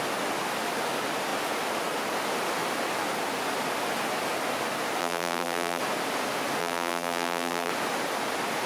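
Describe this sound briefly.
Heavy rain pouring down, a steady, even hiss that does not change.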